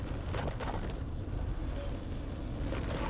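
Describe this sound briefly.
Heavy wind rumble on the microphone of a camera moving fast along an asphalt road, mixed with road noise.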